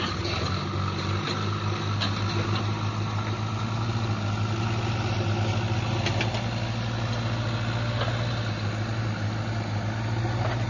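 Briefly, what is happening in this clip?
JCB 3DX backhoe loader's diesel engine running steadily as the machine works.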